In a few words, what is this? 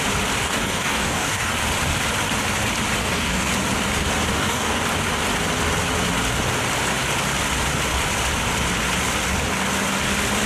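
fountain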